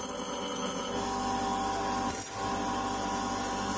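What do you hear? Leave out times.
Small Kraton electric bench grinder running, with an old steel wrench pressed against the spinning abrasive wheel: a steady motor hum under a high grinding hiss that rises and falls as the wrench is pressed and moved. The grinder runs without runout on its wall mount.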